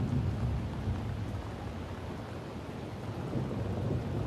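Steady rain with a low rumble of thunder underneath, the rumble loudest at the start.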